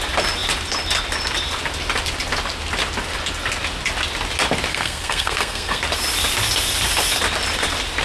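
Rain pattering on surfaces: a steady run of irregular drips and small taps, with one sharper tap about four and a half seconds in.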